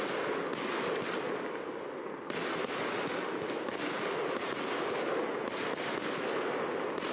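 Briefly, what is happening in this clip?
Firework cakes firing a continuous rapid barrage of shots, bursts and crackle.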